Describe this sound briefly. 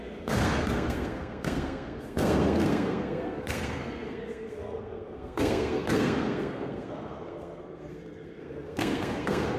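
Sparring swords striking a shield and padded armour in a series of sharp hits at irregular intervals, about ten of them, each ringing out in a long echo in the large hall.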